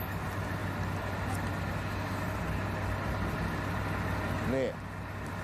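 Heavy diesel machinery running steadily at a loading site, from the hydraulic excavator and the trucks beside it, with a low steady hum. The noise drops about four and a half seconds in.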